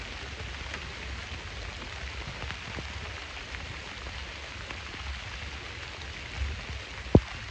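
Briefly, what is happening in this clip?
Steady rain falling on the pond, an even hiss throughout, with a few scattered sharp ticks.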